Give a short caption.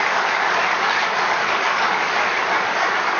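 A large seated audience applauding: steady, dense clapping that holds an even level throughout.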